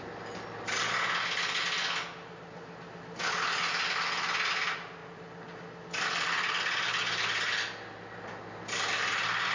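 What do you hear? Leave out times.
Truck-mounted crane's diesel engine running steadily while lifting.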